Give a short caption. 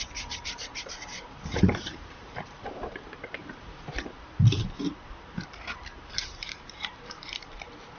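Small plastic bags of foam beads and sprinkles, and paper inserts, crinkling and rustling as they are handled over a box of shredded paper. Several louder knocks stand out among the crackling.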